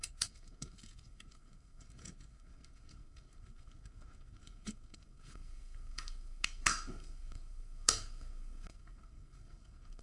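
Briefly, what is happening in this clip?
Small plastic LEGO Technic pieces clicking and tapping irregularly as a rubber tyre is pushed onto a wheel hub and the assembled telehandler model is handled and its parts moved.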